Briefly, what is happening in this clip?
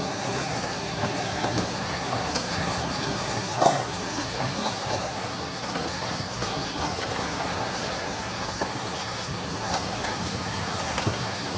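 Vehicle driving slowly over a rough, potholed road, heard from inside: steady engine and road noise with scattered knocks and rattles as it jolts over the holes.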